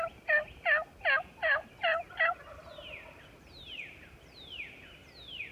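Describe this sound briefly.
A man imitating a hen turkey's yelps with his mouth, without a turkey call.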